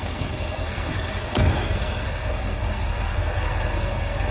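A car door shuts with a single heavy thump about one and a half seconds in, over a steady low rumble.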